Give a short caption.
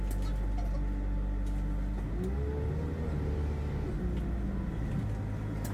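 Bus engine running with a steady low drone.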